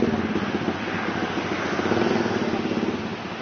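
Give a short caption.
Twin rear-mounted turbofans of a Challenger 850 business jet (CRJ200 airframe) on landing.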